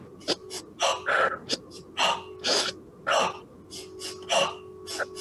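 A person doing the shamanic breathing technique: quick, sharp breaths in through the nose and forceful breaths out through the mouth, in a rapid series of about two breaths a second.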